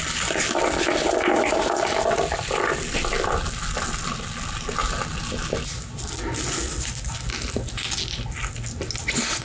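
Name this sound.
eating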